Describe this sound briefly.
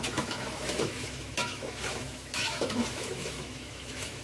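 Slotted steel spatula stirring chicken pieces frying in oil in a metal pot: irregular scrapes and clinks of metal against the pot over a steady sizzle, as the chicken is browned in its masala.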